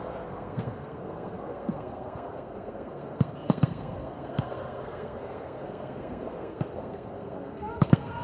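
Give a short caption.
Indoor volleyball rally in a large arena: the ball struck again and again by hands in sharp slaps.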